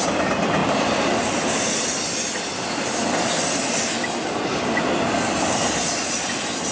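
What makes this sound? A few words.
freight train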